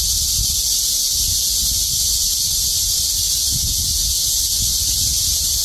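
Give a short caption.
A chorus of cicadas buzzing in one continuous high-pitched drone.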